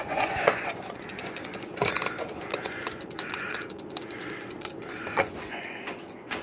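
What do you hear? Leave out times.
White mechanical wind-up kitchen timer being turned and set, its clockwork clicking and ticking in quick, uneven clicks over a faint steady hum.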